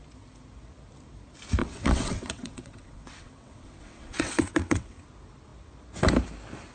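Plastic swing-lid bin knocking and clacking in a few short clusters of clicks, about one and a half, four and a half and six and a half seconds in, as a cat moves in it. Faint room tone in between.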